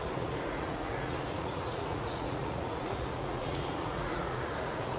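Scissors cutting through a strip of paper masking tape, with one faint snip about three and a half seconds in, over a steady high-pitched background drone.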